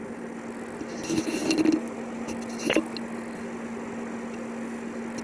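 Hands rubbing wet spice paste into mackerel in a bowl: soft squelching, with one sharp click about three seconds in, over a faint steady hum.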